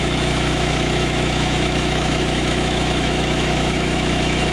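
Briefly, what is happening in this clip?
Woodland Mills HM122 portable bandsaw mill running steadily, its small gas engine driving the band blade as the saw head is pushed through a log.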